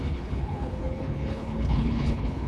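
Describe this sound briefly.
Shinano Railway electric train accelerating away from a station: the traction motors' whine rises slowly in pitch over a low running rumble, with occasional clicks from the wheels over the rails.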